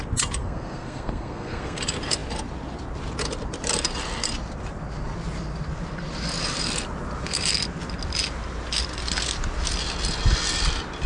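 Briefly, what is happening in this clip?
Via ferrata climbing gear in use: metal carabiners clicking and scraping along the steel safety cable and iron rungs, with scuffs against the rock. The clicks come irregularly throughout, over a steady low rumble.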